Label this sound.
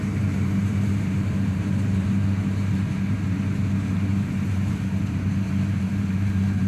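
combine harvester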